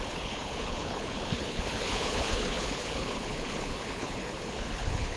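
Sea surf: waves breaking and washing up the beach in a steady rush, swelling a little about one and a half seconds in.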